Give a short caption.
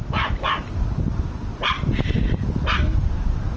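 Chihuahua puppy alert-barking at neighbours.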